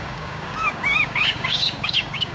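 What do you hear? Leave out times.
Long-tailed macaque squealing.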